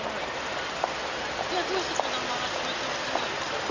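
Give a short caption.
Busy street ambience at a big city station: a steady wash of traffic and crowd noise.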